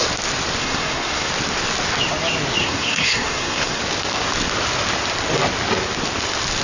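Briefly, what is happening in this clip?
Egg omelette sizzling steadily on a hot flat griddle, with a few short sharp clicks of a metal spatula against the griddle.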